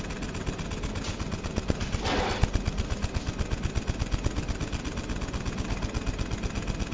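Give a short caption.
Fiber laser marker (JPT MOPA 50 W) engraving a photo into metal: a steady, very fast buzzing from the scanning head and the crackle of metal being burnt away, over a steady low hum.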